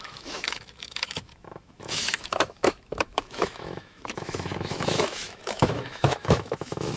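Plastic tackle box full of wobblers being handled and packed away: hard lures clicking and clattering in their compartments, the box closed, then scraped and knocked into place under a seat, in a run of short irregular clicks and knocks.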